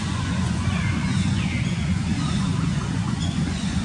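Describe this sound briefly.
Outdoor ambience.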